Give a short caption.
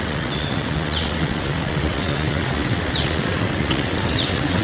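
Steady low outdoor rumble, with a bird repeatedly giving short, high calls that fall in pitch, several times at irregular intervals.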